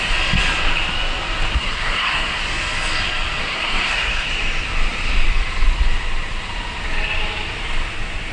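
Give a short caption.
Soft, scratchy strokes of a nylon filbert brush laying acrylic paint onto mixed-media paper, over a low steady hiss.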